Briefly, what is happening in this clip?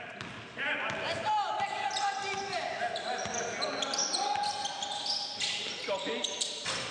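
Indoor basketball game on a hardwood gym floor: a ball bouncing as it is dribbled, sneakers squeaking on the boards, and players' voices ringing in the large hall.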